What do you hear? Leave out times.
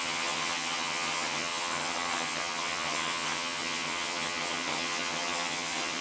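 Band sawmill running with a steady machine noise.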